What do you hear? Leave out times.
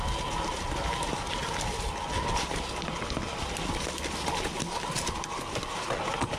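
Mountain bike rolling down a dirt forest singletrack: tyres on dirt and roots.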